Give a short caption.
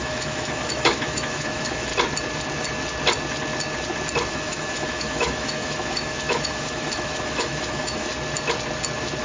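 Lorch toolroom lathe running while an 8 mm spotting drill in the tailstock chuck drills through the new bush in the spindle nose.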